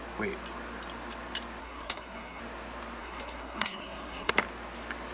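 Scattered light metallic clicks and clinks of a stainless steel survival card and its push dagger knocking together as they are handled and fitted into each other. One clink about three and a half seconds in rings briefly.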